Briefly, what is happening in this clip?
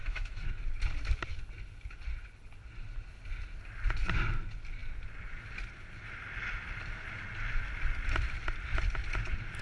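Wind buffeting a helmet-mounted GoPro, with mountain-bike tyres rolling fast over a dirt singletrack and frequent short knocks and rattles as the bike hits bumps.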